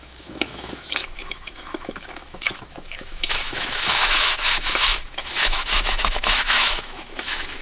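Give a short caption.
A person chewing and biting food close to the microphone.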